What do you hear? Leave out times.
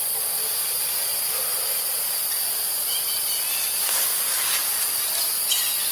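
Steady high-pitched drone of insects.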